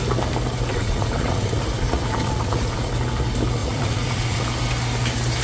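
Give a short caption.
Pot of water at a rolling boil, bubbling steadily with a low hum underneath.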